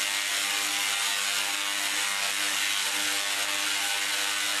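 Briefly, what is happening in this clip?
Tesla coil discharging continuously: a loud, steady, buzzy crackle of sparks arcing through the air.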